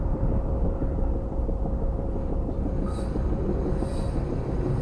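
Steady low machinery rumble with a faint steady hum as a hydraulically driven gas-freeing fan is started from its valve off the ship's hydraulic power pack. Brief hissing bursts come about three and four seconds in.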